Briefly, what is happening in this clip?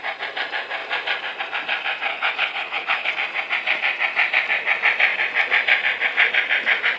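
Model steam tank engine hauling coaches past on the track.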